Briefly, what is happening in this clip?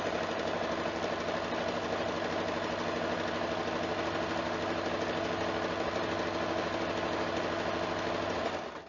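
Singer sewing machine running steadily, stitching along a folded fabric tie with a fast, even needle rhythm.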